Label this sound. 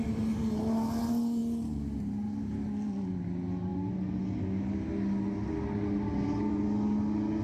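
race car engine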